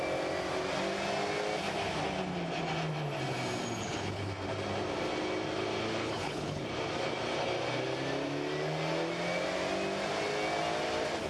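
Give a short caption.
Turbocharged Volvo 360 race car's four-cylinder engine driven hard on track, heard from inside the cockpit: the engine note repeatedly climbs under acceleration and drops under braking and gear changes.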